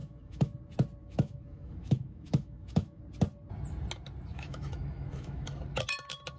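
Mallet blows on a long steel drift set through a trailer brake drum's hub, driving out the inner axle seal and wheel bearing from behind: eight sharp strikes in two runs of four, about two or three a second, with the drum ringing faintly after them. Near the end, a short metallic clatter with a ringing note.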